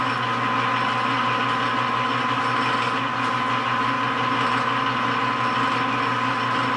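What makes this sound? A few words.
metal lathe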